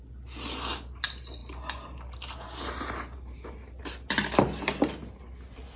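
A person eating ramen-noodle tteokbokki close to the microphone: a slurp of noodles about half a second in, then chewing with wet mouth clicks and a few sharp clicks and taps, thickest around four to five seconds in.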